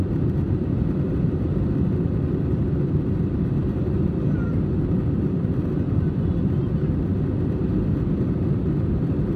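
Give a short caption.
Cabin noise of an Airbus A320 climbing after takeoff: a steady, deep rumble of engines and airflow heard from inside the cabin, with a faint steady hum in it.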